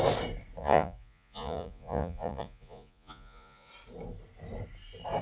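Pencil drawing on watercolour paper: a run of short scratchy strokes, the first few louder, then softer ones.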